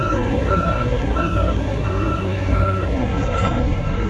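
Reversing alarm of a heavy construction machine beeping at one pitch about every 0.7 seconds, over the low, steady running of diesel earthmoving machinery; the beeps grow fainter near the end.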